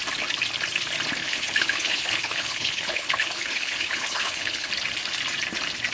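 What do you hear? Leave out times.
Snakehead fish deep-frying in a wok of hot oil: a steady sizzle packed with fine crackles.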